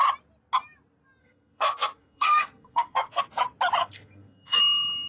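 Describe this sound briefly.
Domestic hen clucking in short, sudden calls.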